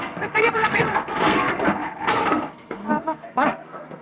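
Voices speaking in film dialogue, fading after about two seconds, with a short sharp knock shortly before the end.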